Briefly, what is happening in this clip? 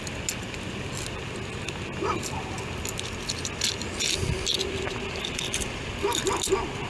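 Fishing pliers and a crankbait's hooks clicking and rattling in the mouth of a caught bass as the lure is worked free: scattered light metallic clicks over steady background.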